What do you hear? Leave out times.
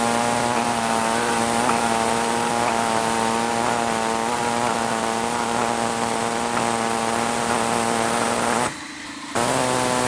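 Handheld electric power cutting tool whining as its blade cuts through the plastic mesh of a truck grille, the pitch wavering a little under load.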